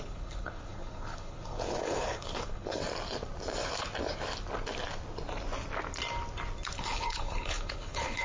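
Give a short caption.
Close-up mouth sounds of eating chicken-offal pho: steady chewing and crunching of crisp chicken gizzard and fresh herbs.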